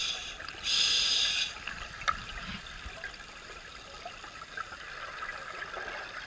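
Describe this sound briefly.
Scuba diver breathing through a regulator underwater.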